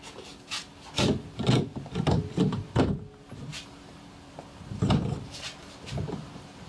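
Cardboard box being handled and opened: irregular knocks and rubbing scrapes of cardboard, the loudest knock a little past halfway.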